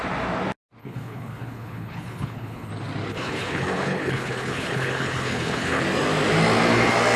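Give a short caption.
City street traffic: an engine hums steadily.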